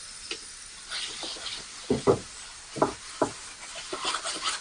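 Gloved hand wiping mineral spirits over an old wooden chair seat, rubbing off tacky wood-filler residue. A few separate scrubbing strokes come about two to three and a half seconds in, then quicker, lighter rubbing near the end.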